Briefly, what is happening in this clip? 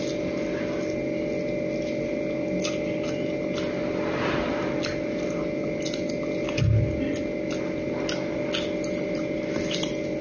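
Close-miked eating by hand: wet chewing with many small mouth clicks, and fingers squishing rice and curry on a steel plate.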